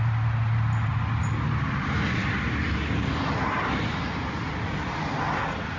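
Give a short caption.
Outdoor background noise.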